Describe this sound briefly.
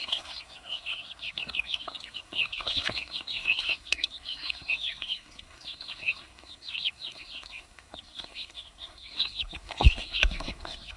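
A flock of young Freedom Ranger meat chicks peeping constantly and rapidly as they feed.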